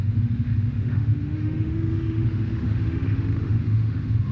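Several speedway saloon car engines running in a deep, steady rumble as the cars circle a dirt oval, with one engine's note rising and then falling as it passes, about two to three seconds in.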